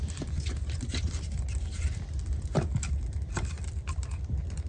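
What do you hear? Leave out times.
Split wooden sticks knocking and scraping as they are set by hand into a small fire in a dug earth pit, over a run of fine crackling clicks.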